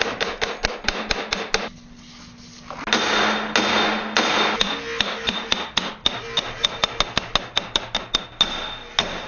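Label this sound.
hammer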